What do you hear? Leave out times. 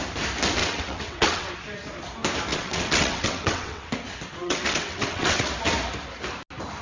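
Repeated thuds and knocks of bodies and feet on foam training mats during a grappling drill, mixed with muffled, indistinct voices.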